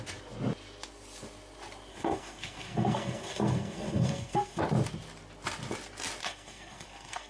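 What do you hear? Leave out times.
Bread dough being mixed and kneaded by a gloved hand on a ceramic plate: irregular slaps and knocks of dough and hand against the plate, in two busy spells.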